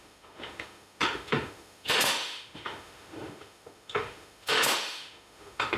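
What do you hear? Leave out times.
Nail gun firing about ten shots at uneven intervals, each a sharp crack with a short tail, driving nails into wooden boards.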